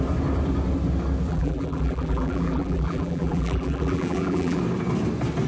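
Cattle feed mixer running empty, its paddle agitator turning in the steel trough, driven by an electric motor through a belt: a loud, steady low rumble of machinery.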